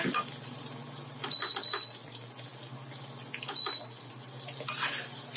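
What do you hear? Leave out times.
Plastic spatula scraping and knocking against a nonstick pan at irregular intervals while stirring a thick creamy sauce, over a steady low hum.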